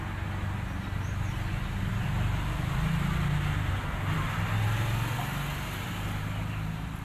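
A low rumbling hum that swells through the middle and then eases off.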